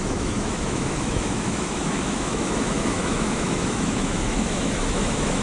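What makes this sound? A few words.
stream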